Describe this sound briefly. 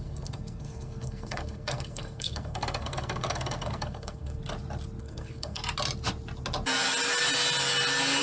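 Light clicking of a hand wrench working the handlebar clamp bolts on a motorcycle's chrome risers.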